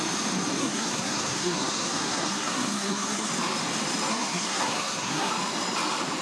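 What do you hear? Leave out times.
Narrow-gauge steam train of a tank locomotive and wooden carriages running steadily, with the rumble and rattle of wheels and running gear.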